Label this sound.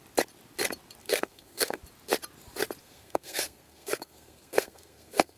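cleaver chopping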